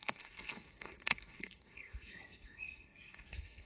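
A cat chewing and tearing at a raw fish: a run of faint wet clicks and crunches, the sharpest about a second in.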